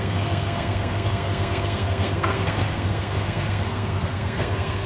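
Steady low machine hum, with a few faint clicks and a soft knock about two and a half seconds in.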